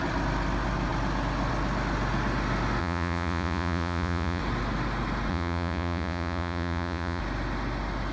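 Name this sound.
tractor engine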